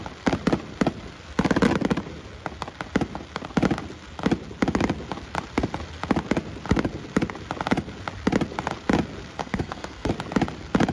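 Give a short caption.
Fireworks finale.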